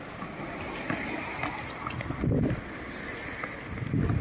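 A basketball bouncing sharply once on an outdoor hard court, then low muffled rumbles of wind on the microphone about two and a half seconds in and again near the end.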